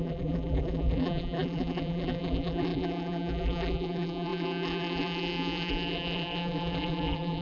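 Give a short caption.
Open-cockpit race car's engine heard from the cockpit on a hot lap.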